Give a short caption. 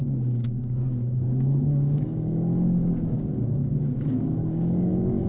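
Ford Fiesta ST180's Stage 4-tuned 1.6-litre turbocharged four-cylinder engine driven hard, heard from inside the cabin. Revs climb and fall again and again.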